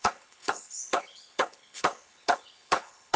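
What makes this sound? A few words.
pestle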